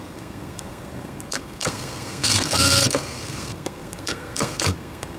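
Body-driven (screw-drive) autofocus of a Nikkor AF-D 80-400mm VR lens on a Nikon D4, whirring in short bursts as it drives focus. There are two brief buzzes, then a longer, louder whirr about two and a half seconds in, and three more short ones near the five-second mark. The motor sits right against the camera's built-in microphone, so it sounds noisy.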